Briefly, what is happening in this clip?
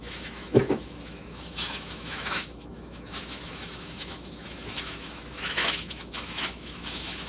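Handling noise as raw steaks are seasoned: a plastic food-prep glove rustling and rubbing against paper and meat.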